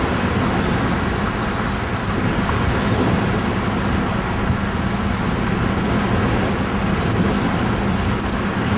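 Outdoor ambience: short, high, insect-like chirps in quick twos and threes, about once a second, over a steady low hum and hiss.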